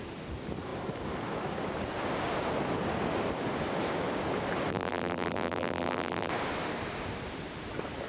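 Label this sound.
ocean waves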